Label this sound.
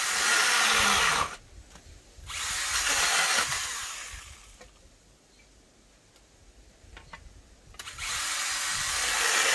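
chainsaw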